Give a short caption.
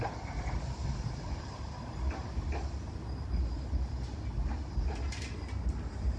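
Bombardier M5000 light-rail trams running in: wheels rumbling on the rails with sharp clicks over the track.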